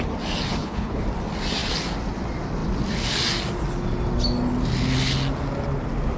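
Soft rustling swishes about every second and a half as a spinning rod and reel are worked to retrieve a surface lure, with a brief high chirp about four and a half seconds in.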